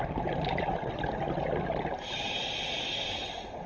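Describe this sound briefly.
A scuba diver breathing through a regulator underwater.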